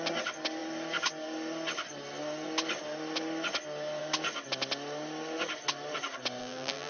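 Car doing a burnout: the tires squeal in several tones that shift every half-second or so, with short sharp cracks now and then.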